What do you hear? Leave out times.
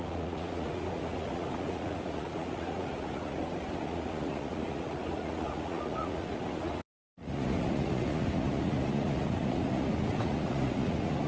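Whitewater river rapids rushing steadily, a dense, loud wash of churning water.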